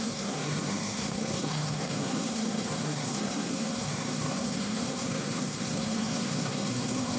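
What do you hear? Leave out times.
Lortone TS-10 10-inch trim saw's water-cooled green crimped diamond blade cutting through soft lepidolite, a steady motor hum under a hissing cutting sound.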